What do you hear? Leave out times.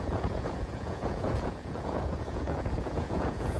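Passenger train coach running at speed, its wheels rumbling on the rails, heavily mixed with wind buffeting the microphone held out at the coach's window.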